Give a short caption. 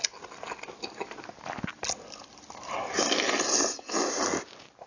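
Close-miked eating of jjamppong jjageuli, a spicy seafood noodle stew: rapid wet chewing and mouth clicks, with several louder slurps of noodles and broth.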